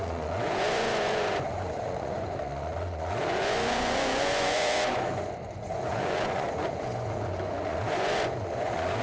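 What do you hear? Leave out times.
Demolition derby truck's engine heard loud from inside the cab, revved hard over and over.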